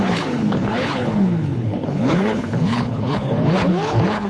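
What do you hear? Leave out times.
Supercar engines, a McLaren 675LT's twin-turbo V8 and a Lamborghini Aventador's V12, revved hard at standstill in quick, overlapping blips.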